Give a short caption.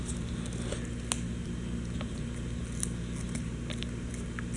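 A merle Chihuahua gnawing a knotted rawhide bone: scattered sharp clicks and crunches of teeth on the hide, a few louder than the rest, over a steady low hum.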